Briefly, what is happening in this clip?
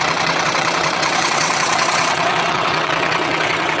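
Diesel engine of a Volvo fire tanker truck idling steadily close by.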